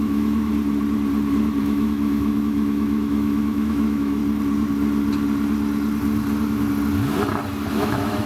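A sports car engine idling steadily, with a short rising engine sweep about seven seconds in.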